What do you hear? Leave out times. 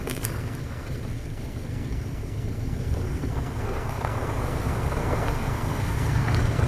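Toyota Tacoma pickup crawling slowly over a rutted dirt trail toward a ground-level microphone: a low engine and drivetrain rumble that grows steadily louder.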